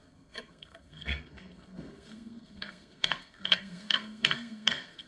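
Close-up eating sounds: a regular run of sharp, clicky smacks, about two or three a second, starting about three seconds in, over a faint steady low hum.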